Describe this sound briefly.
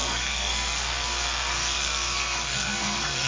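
Corded electric dog-grooming clippers running steadily as they shear through a dog's coat.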